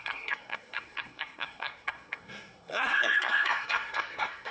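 A person laughing: a long run of quick ha-ha pulses, about five a second, with a louder, higher-pitched stretch about three seconds in before the pulses resume.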